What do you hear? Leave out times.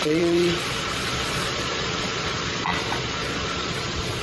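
Chicken pieces frying in hot oil in a sauté pan, a steady sizzle.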